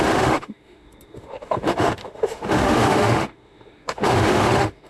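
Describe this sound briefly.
Electric domestic sewing machine stitching in short spurts.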